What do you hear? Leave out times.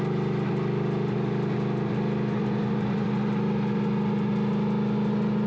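Fox-body Mustang's 408 cubic-inch stroker Windsor V8 running at a steady cruise. Its exhaust drone is loud and holds an even pitch throughout.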